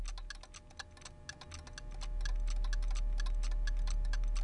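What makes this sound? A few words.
soundtrack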